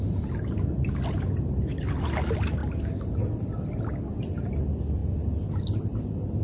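Water sloshing and swishing around legs as people wade slowly through shallow water, with a steady low wash throughout.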